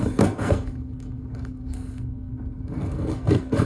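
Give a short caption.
A cardboard shipping box being opened by hand: rustling and scraping of cardboard and packing.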